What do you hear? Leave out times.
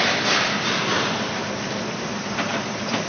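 Steady background hum and noise of a large car service workshop.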